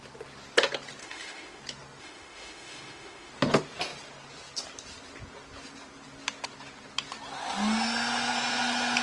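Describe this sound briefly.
Scissors snipping and clicking on thin milk jug plastic, in scattered sharp snips with handling noise.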